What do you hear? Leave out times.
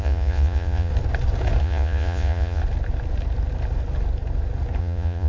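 Cockpit sound of a Piper Archer II's Lycoming O-360 four-cylinder engine and propeller running steadily at low power during the landing rollout on a wet runway.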